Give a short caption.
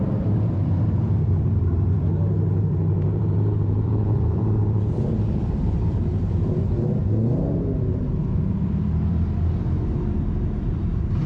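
Car engines running as a line of cars rolls slowly past one after another, with a few short revs that rise and fall.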